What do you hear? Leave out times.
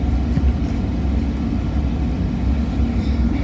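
Trading cards being handled and flipped in the hand.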